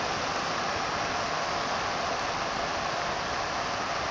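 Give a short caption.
Steady rush of wind and road noise on a camera mounted outside on the front plow frame of a 1992 Chevy Suburban driving along at speed.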